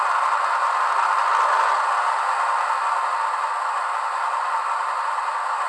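Model railway sound decoder playing the diesel engine sound of an M 262 railcar, idling steadily with a rattly timbre through the model's small loudspeaker, which gives it almost no bass.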